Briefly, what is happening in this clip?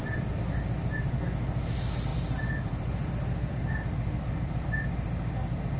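Inside a 3000-class diesel-electric railcar running between stations: a steady drone from the underfloor diesel and the running gear.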